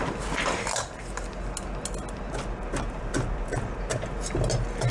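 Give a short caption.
Chrome-plated steel headlight bucket being handled and repositioned at a bench vise: scattered light metallic clinks and taps.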